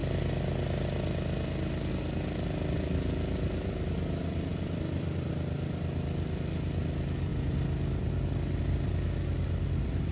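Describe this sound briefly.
Cub Cadet 760 ES 33-inch walk-behind mower's engine running steadily while cutting grass, growing fainter as the mower moves away.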